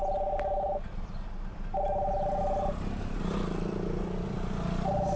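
Phone call ringback tone: a steady two-pitch tone about a second long, heard three times with gaps of one to two seconds, over the low steady running of the car and street traffic.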